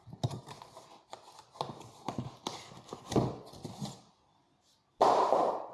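Cardboard packaging and plastic wrap being handled inside a carton: an irregular run of light knocks, taps and rustles, then one louder scraping rustle about five seconds in.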